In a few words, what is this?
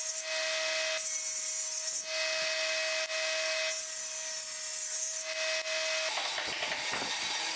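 table saw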